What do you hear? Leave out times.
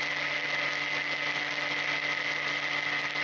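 Ranger EX FPV plane's electric motor and propeller running with a steady whine in flight, heard from the onboard camera over a hiss of rushing air.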